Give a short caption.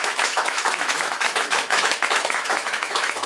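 A group of people applauding: many hands clapping steadily.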